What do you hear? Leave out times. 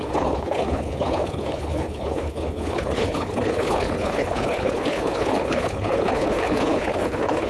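Plastic toy dump trucks rolling over loose river pebbles, the stones clattering and crunching under the wheels in a continuous dense rattle of small clicks.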